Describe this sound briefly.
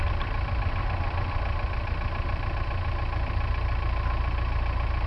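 Car engines idling in stop-and-go traffic, a steady low hum close to the road.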